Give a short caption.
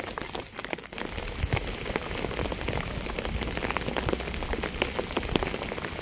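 Steady rain, many drops pattering with fine, dense ticks.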